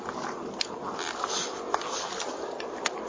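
Clothing and arms rubbing and scraping against a police body-worn camera's microphone during a close physical struggle, with a few sharp clicks, the loudest near the end.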